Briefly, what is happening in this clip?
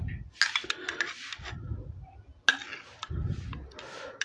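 Metal spoon clinking and scraping against a glass dessert cup as it scoops creamy buko salad, with several sharp clicks of metal on glass.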